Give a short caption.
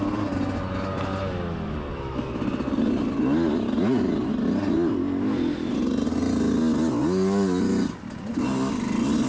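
Enduro dirt bike engine revving up and down over and over as the throttle is worked on and off.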